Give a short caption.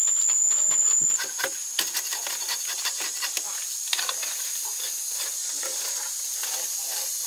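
Hand hoes chopping and scraping at hard clay soil, heard as a fast run of sharp ticks.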